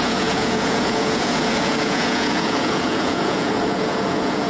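Indian Railways WAP-7 electric locomotive and the coaches behind it: a steady, loud rumble with a constant hum running through it.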